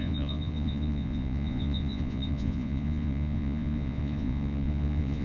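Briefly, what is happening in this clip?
Komatsu D65 crawler dozer's diesel engine running steadily under load, a loud, even low drone heard from inside the cab.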